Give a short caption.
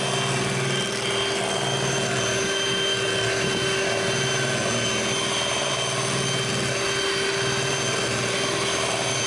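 Electric hand mixer starting up and running at a steady whine, its beaters churning a thin, liquid mix of sugar and oil in a glass bowl as it is beaten toward a creamy consistency.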